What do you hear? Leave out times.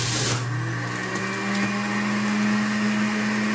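Power XL self-cleaning centrifugal juicer's motor running with a loud, steady hum. Its pitch drops under load as carrots are pushed down the chute and shredded.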